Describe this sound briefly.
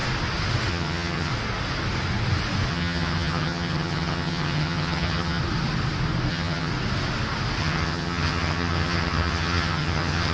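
Snack-food processing machinery running: a steady, even machine noise with a strong hiss, no distinct knocks or changes.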